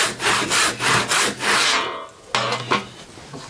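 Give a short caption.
Handsaw resawing a soft pine board along the grain into veneer, in quick, even back-and-forth strokes.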